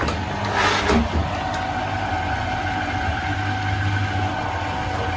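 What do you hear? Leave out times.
Beko WTK104121A washing machine starting its final spin: a steady low hum with a constant motor whine over it as the drum turns the wet laundry, with the drain pump pumping out.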